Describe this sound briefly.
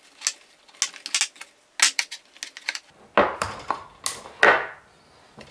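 Irregular metallic clicks, clinks and knocks as BMW M52 pistons on M50 connecting rods are handled and set down one after another on the workbench.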